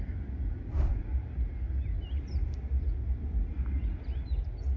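Wind buffeting the microphone in an uneven low rumble, with small birds chirping and twittering faintly in the background.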